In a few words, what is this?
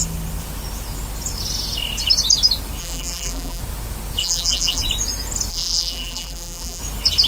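animal calls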